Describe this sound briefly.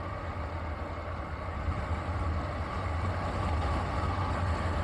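Steady road and wind noise of a vehicle driving along a paved city road, with a constant low rumble.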